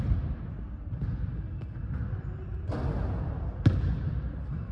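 A basketball bouncing on a hardwood gym floor: one sharp bounce right at the start and another a little before the end, each ringing on briefly in the hall.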